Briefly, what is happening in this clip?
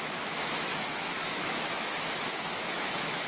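Heavy rain pouring down steadily on garden foliage: a dense, even hiss with no single drops standing out.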